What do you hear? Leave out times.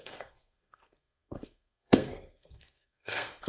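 A few scattered knocks and rustles of someone moving about and handling things.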